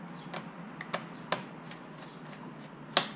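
Small screwdriver clicking and ticking against the screws and plastic underside of an HP G6 laptop while the memory cover is unscrewed: a few light, irregular clicks, then two louder ones close together near the end.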